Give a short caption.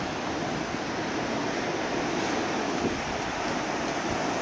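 Steady rushing of wind and sea surf.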